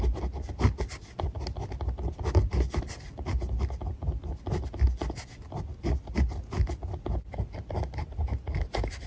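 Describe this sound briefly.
Pen nib scratching across textured paper, writing Chinese characters by hand: a continuous, irregular run of short scratchy strokes with brief pauses between them.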